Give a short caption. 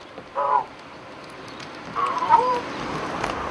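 Recorded cow moos played as a custom car horn from an Adafruit sound board through an amplifier and a loudspeaker fitted to an electric car.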